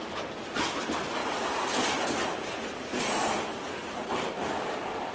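Freight train of hopper cars rolling past close by: a constant rush of wheel and car noise, broken by irregular rattling knocks several times a second.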